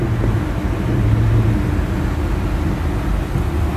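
Steady low hum of a car heard from inside its cabin: engine and road noise.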